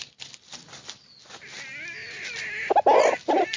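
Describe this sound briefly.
Red junglefowl roosters clucking in quick, rattling runs, with two louder crows.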